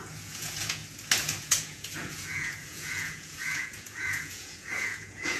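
A crow cawing over and over, about two calls a second, starting about two and a half seconds in. Two sharp snaps about one and a half seconds in.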